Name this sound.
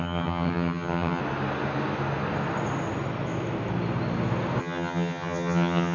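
ambient noise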